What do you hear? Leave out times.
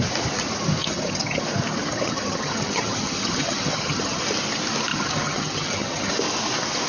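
Great Dane puppy chewing and tearing at lawn grass.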